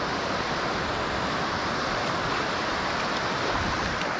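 Steady rush of shallow surf washing around the legs, with wind on the microphone.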